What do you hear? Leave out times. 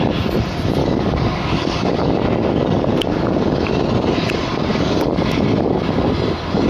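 Freight train of tank cars and boxcars rolling past close by: a loud, steady rumble and clatter of steel wheels on the rails, with a few faint sharp clicks.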